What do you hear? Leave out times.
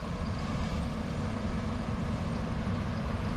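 Heavy diesel harvest machinery running.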